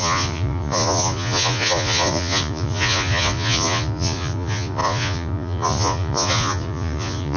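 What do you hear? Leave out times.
Metal fork stirring and scraping a wet mix of diced onion, herbs, spices, egg and tomato paste around a stainless steel bowl, with irregular clinks and scrapes of metal on metal. A steady low hum runs underneath.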